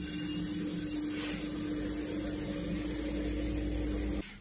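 Electric pottery wheel's motor running with a steady hum and hiss, cutting off abruptly near the end.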